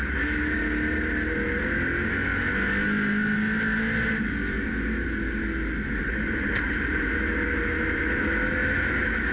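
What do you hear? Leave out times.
Grand National stock car's race engine at racing speed, heard loud from inside the cockpit.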